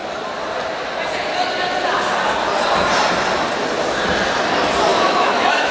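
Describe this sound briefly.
Voices shouting in an echoing sports hall during an amateur boxing bout, over repeated dull thuds of gloved punches landing.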